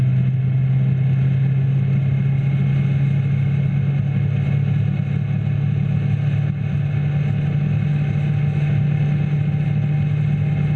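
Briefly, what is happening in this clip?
The rider's own motorcycle engine running at a steady cruise at road speed.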